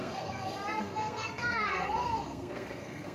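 A young child's high voice, calling or babbling with no clear words, sliding up and down in pitch and loudest a little after one and a half seconds in.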